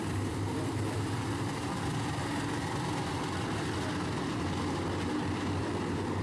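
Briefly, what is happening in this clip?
Dirt-track Modified race cars' V8 engines running hard in a heat race.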